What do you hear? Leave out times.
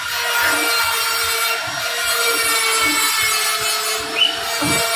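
Small gas-fired drum coffee roaster running: a steady motor hum over the continuous churning noise of the coffee beans being tumbled and stirred.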